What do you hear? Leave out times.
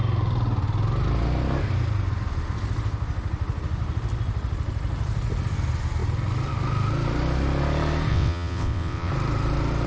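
Yamaha MT-15's 155 cc single-cylinder engine running through its stock exhaust at low revs while the bike is ridden slowly, a low, rapidly pulsing exhaust note.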